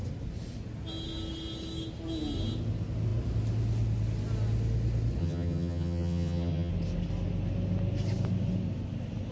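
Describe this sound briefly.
Wright Gemini 2 double-decker bus running, heard from inside the lower deck.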